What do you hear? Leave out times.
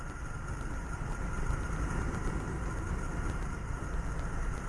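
TVS Sport motorcycle running under way, heard from a camera mounted on the bike, with a thin steady whine over a low rumble.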